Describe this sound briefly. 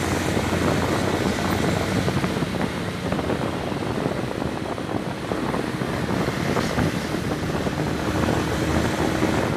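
Yamaha Factor 150 single-cylinder four-stroke engine running under way, heard with a steady rush of wind on the microphone.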